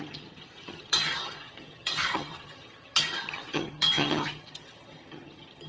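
Metal spatula scraping and clanking against a stainless steel pan as thick chicken and potato curry is stirred, about one stroke a second, some strokes leaving a short metallic ring.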